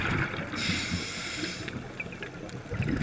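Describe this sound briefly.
A scuba diver's regulator breathing, recorded underwater.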